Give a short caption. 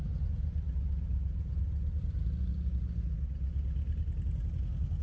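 A line of classic Volkswagen Beetles driving past, their air-cooled flat-four engines rising and falling in pitch as each car goes by, over a steady low traffic rumble.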